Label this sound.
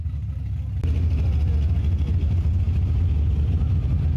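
car engine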